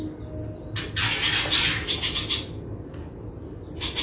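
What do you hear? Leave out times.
Caged pentet monyet, a shrike kept as a songbird, singing in long runs of rapid chatter broken by short pauses.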